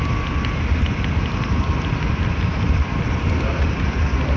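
HO-scale model train running along the track, heard through a camera riding on a flatcar: a steady low rumble with a few faint ticks.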